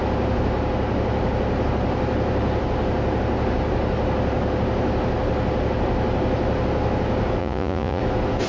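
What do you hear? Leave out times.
Cummins ISL diesel engine and driveline of a New Flyer D40LF city bus, heard from inside the cabin.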